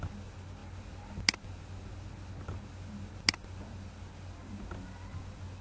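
Four sharp computer mouse clicks, unevenly spaced, over a steady low hum and hiss.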